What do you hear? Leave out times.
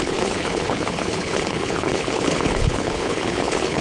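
Steady rain falling on a surface, with many separate drops ticking through an even hiss.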